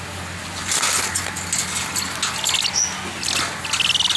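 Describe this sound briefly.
Owls in a wire cage flapping their wings and scrabbling against the mesh.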